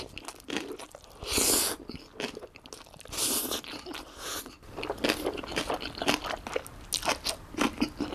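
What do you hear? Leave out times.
Close-miked eating sounds of jjapagetti noodles and napa cabbage kimchi.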